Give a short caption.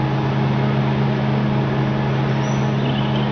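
Heavy machinery running at a steady speed, a constant low hum that does not change.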